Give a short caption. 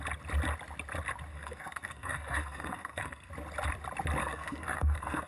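Double-bladed kayak paddle stroking through the water.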